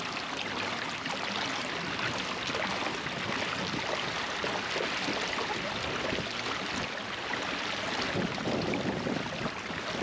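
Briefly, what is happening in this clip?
Water churning and splashing steadily behind a kayak's propeller pedal drive as it moves forward.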